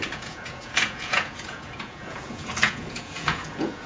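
Small plastic clicks and rattles of a laptop's internal speaker assembly and its wire being worked loose from the plastic chassis. A scattering of sharp clicks, the clearest about a second in and near three seconds in.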